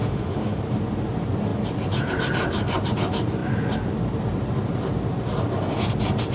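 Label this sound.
paint pen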